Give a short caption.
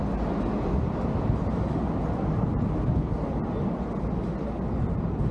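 Steady rumbling, rushing noise of a vehicle in motion, with no distinct engine note or other events standing out.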